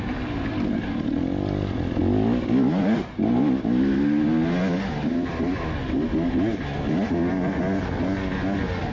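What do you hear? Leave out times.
Dirt bike engine at race pace, picked up close by a helmet-mounted camera, revving up and down over and over as the throttle is opened and closed.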